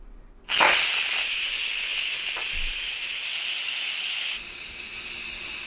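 Instant Pot electric pressure cooker venting steam through its pressure release valve. A loud, steady hiss starts suddenly about half a second in, drops a little in level near the end, and keeps going. This is the quick release that lets the pressure out at the end of cooking.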